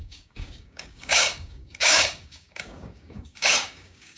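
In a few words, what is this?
drill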